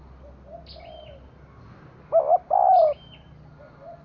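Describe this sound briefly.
Female spotted dove cooing, the call a hen uses to draw in males.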